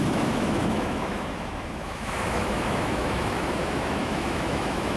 富岡里, Taitung City - rock and the waves
Sound of the waves, Aircraft flying through, The weather is very hot, in the coast near the fishing port
Zoom H2n MS +XY